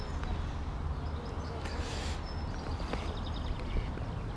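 Outdoor ambience: a steady low rumble with faint, high bird chirps in short runs, a brief hiss about two seconds in, and a couple of soft clicks.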